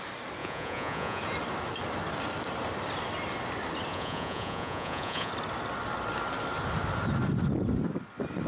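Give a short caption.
Small birds chirping now and then over steady outdoor background noise, with a few low rumbles and some sharp clicks.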